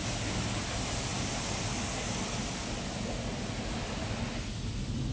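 Touchless car wash spray hitting a cargo van's body and windows, heard from inside the van as a steady dense hiss with a low rumble. About four and a half seconds in, the hiss thins as the spray moves off.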